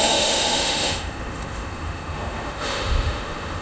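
A man breathes in deeply through his nose over a cup of hot ginseng tea, drawing in its steam: one long, breathy intake that fades out about a second in. A fainter breath follows about three seconds in.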